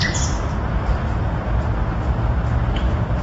Soundscapes > Nature
Nightingale Singing in a Park, recorded with a phone
forest, spring, Singing, bird, Nightingale, birdsong, nature, vocalize, field-recording